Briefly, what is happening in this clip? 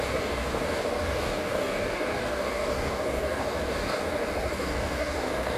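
Honda NC700X's parallel-twin engine running steadily at low revs, heard faintly from a helmet-mounted camera.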